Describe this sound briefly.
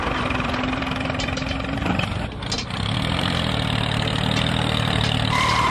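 A vehicle engine running steadily.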